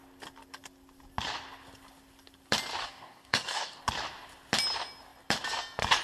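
Rifle shots fired in quick succession at steel targets: about ten sharp cracks, roughly half a second to a second apart and bunching closer near the end. At least one is followed by a brief ring from struck steel.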